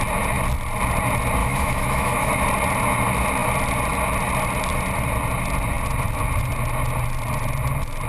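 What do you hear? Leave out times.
Peugeot 206 GTI S16's 2.0-litre 16-valve four-cylinder engine pulling hard at speed, heard from inside the cabin with loud tyre and wind noise. There are a couple of brief knocks.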